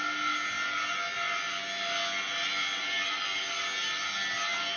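A steady mechanical whine with several held tones and a rough, rubbing noise, from a motor-driven power tool or machine running in the workshop.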